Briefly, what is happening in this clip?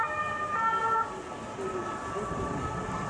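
French police two-tone sirens, several at once and out of step, alternating high and low notes over road traffic.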